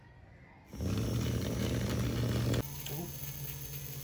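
Small DC toy motor with a plastic propeller fan switching on about a second in and running with a steady buzzing whir. Near the three-second mark it gets quieter and its pitch rises slightly, then it runs on steadily.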